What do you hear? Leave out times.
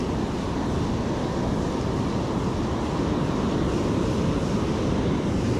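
Rough ocean surf breaking and washing up a sandy beach, a steady heavy rush of waves, with wind buffeting the microphone.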